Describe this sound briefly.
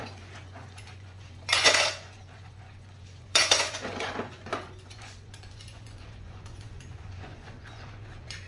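Dishes being washed by hand in a sink: ceramic bowls and cutlery clattering and clinking as they are scrubbed and set down.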